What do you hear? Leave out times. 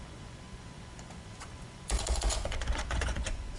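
Computer keyboard typing.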